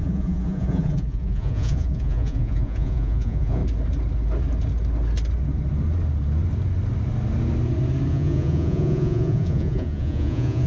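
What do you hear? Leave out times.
1979 Jeep CJ7's AMC 360 V8 heard from the driver's seat, running loud.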